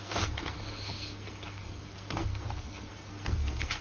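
Scattered light clicks and taps as the Walbro carburettor and its plastic parts are worked loose from a Husqvarna 44 chainsaw by gloved hands, over a steady low hum.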